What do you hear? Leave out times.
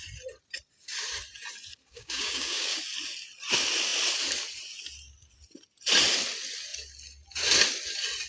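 Hoe scraping and dragging dry leaf litter and twigs across the ground.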